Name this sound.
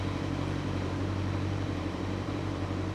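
tractor engine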